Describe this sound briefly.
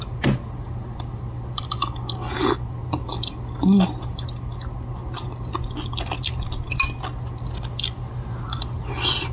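Close-up chewing and mouth sounds of someone eating gumbo and rice off a metal spoon, with scattered sharp clicks.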